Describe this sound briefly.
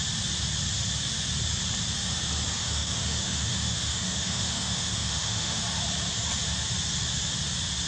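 A steady, high-pitched insect chorus.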